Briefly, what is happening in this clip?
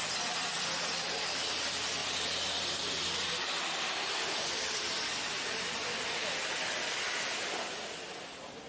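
Loud construction-site noise: a high-pitched squealing hiss over a steady low machine hum.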